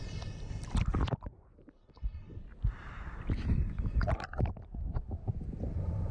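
Seawater sloshing and gurgling around a waterproof camera held at the surface and dipped under, with many knocks and clicks against its housing. It goes briefly muffled and quieter about one and a half seconds in.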